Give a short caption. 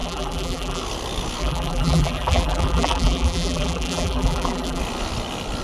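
Mountain bike rolling down a dirt singletrack: tyres running over dirt and the bike rattling over bumps.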